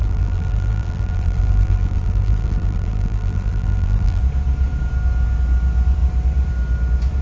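Sightseeing boat's engine running steadily under way, a loud low drone with a faint steady whine above it, mixed with the rush of water and wind.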